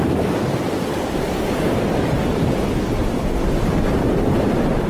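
Wind on the microphone: a steady rushing noise with slight swells.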